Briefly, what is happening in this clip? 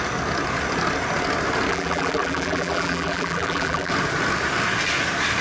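Motorised Lego trains rolling past on plastic Lego track: a steady rolling rumble of the wheels and motor, with an occasional sharp click as the wagons cross track joints.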